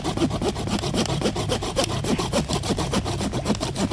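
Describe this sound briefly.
Small hand saw cutting a dry branch laid across a log, in quick back-and-forth strokes.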